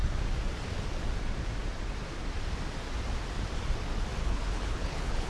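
Steady roar of strong wind buffeting the microphone, mixed with surf breaking on the lakeshore.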